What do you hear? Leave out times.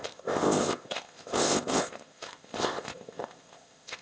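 Close-miked eating sounds.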